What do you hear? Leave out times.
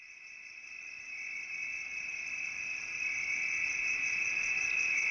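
A steady, high, cricket-like trill that fades in from silence and grows steadily louder.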